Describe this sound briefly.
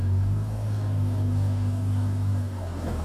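Engine of a Kawasaki side-by-side utility vehicle running as it drives slowly past, towing a trailer.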